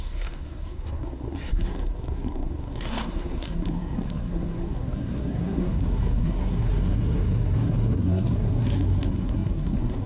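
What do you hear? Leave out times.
Kitten purring.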